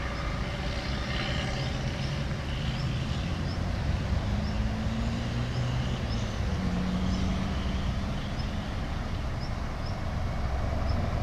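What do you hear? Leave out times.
Distant SM42 diesel locomotive's engine pulling away with a train, a low steady rumble that grows slowly louder as the locomotive comes closer.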